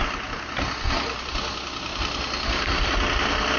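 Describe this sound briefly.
Car engines idling at low level, with low thumps of wind buffeting the phone microphone and a few clicks.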